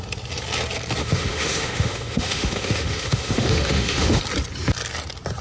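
Irregular light knocks and clicks over a steady low hum, the strongest knock about four seconds in.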